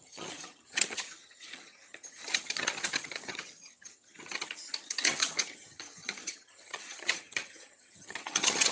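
Siamangs eating fruit and moving about close by: irregular clicks, rustles and scuffs in short clusters, with no calling.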